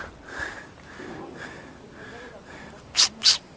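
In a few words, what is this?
sniff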